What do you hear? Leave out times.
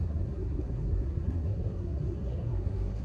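Airbus A321 cabin noise heard from a window seat on the descent: the steady rumble of the jet engines and air rushing past the fuselage, strongest in the low range and unbroken.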